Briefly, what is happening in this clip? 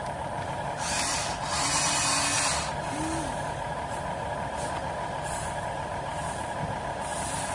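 Small electric motors and plastic gearboxes of radio-controlled toy construction models whirring over a steady whine, with louder bursts several times as the RC dump truck drives back and forth and the excavator arm moves.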